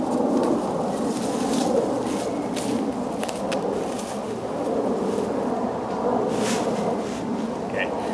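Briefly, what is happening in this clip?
Footsteps on dry leaf litter and the rustle of a tarp and its pegs being handled while its corners are staked out, with a few sharp clicks.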